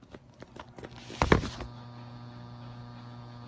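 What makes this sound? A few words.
lamp ballast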